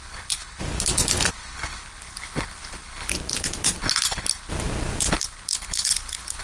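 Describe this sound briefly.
Plastic layers of a cell phone's screen assembly clicking and snapping as they are pried apart by hand.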